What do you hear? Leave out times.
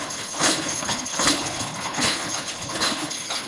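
A belt-driven flywheel screw-and-bolt forming machine running.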